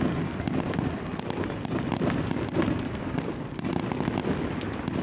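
Fireworks display going off: a rapid, irregular run of bangs and crackles, several a second.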